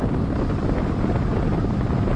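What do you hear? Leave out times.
Steady wind rushing over the microphone of a camera mounted on a tandem hang glider's wing in flight.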